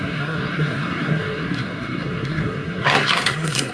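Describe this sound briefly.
Small hard objects being handled, with light clicks and small metallic clinks and a few louder clatters, over a steady low hum.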